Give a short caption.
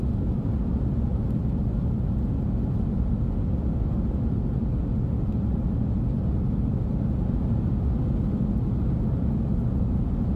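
Steady low rumble of an Airbus A330neo airliner heard from inside the passenger cabin.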